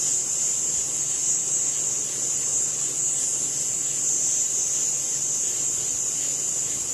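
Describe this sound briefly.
Loud, unbroken high-pitched chorus of night insects.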